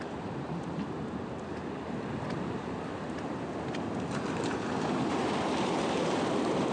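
Ocean surf washing up onto a sandy beach: a steady rushing that grows louder about four and a half seconds in.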